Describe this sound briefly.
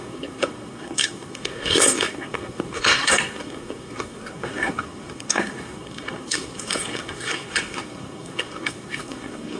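Close-miked chewing and crunching of food, with many short sharp clicks and a few louder bites scattered through.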